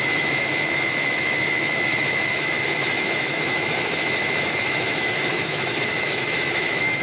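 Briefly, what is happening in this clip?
Loud, steady engine roar with a constant high whine running through it, starting abruptly.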